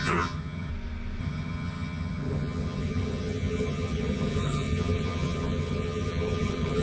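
SPEEDIO machining center turning a spinning ring workpiece with an outer-diameter tool under coolant: a steady machine hum with a couple of faint steady tones. Two brief hissing bursts come about half a second in and again near the end.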